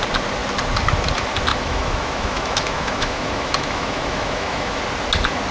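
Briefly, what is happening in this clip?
Computer keyboard being typed on: scattered, irregular keystroke clicks over a steady background hiss.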